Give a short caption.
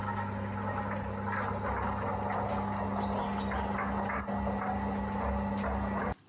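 A quick series of about eight sharp knocks.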